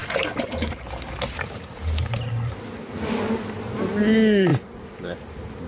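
Honeybees buzzing around the honey and comb, a low on-and-off hum. About four and a half seconds in, one bee flies close past the microphone: its buzz grows loud and drops in pitch, then is gone.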